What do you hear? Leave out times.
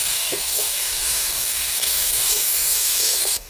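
Masala-coated goat intestine and onions sizzling loudly in an iron kadai while being stirred with a steel slotted ladle.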